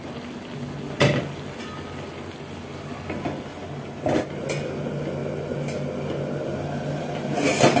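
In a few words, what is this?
spatula on pan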